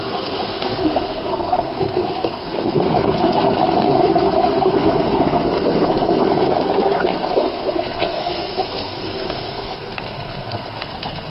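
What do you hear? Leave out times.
Scuba diver's regulator exhaust bubbles heard underwater through the camera housing: three bubbling bursts as the diver breathes out, with a low watery hiss and a few faint ticks between them.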